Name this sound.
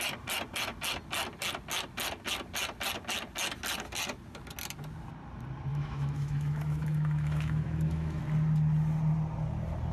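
ratchet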